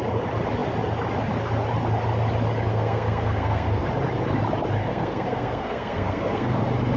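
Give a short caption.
Small waterfall cascading over rock ledges into a pool: a steady, even rush of falling water.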